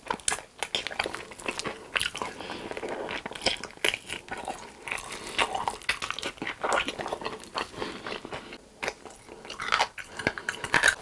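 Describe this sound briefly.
Close-miked biting and chewing of sauce-glazed fried chicken drumsticks. Crisp crunches of the coating come again and again, mixed with wet chewing, all the way through.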